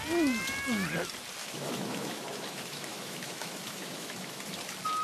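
Heavy rain falling steadily, with thunder rumbling. A crying, wail-like sound fades out within the first second, and a steady flute-like tone begins near the end.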